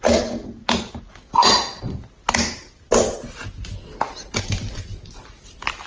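Soap slime being poked and squeezed by hand, giving about eight short, sharp wet clicks and pops, one every half second or so.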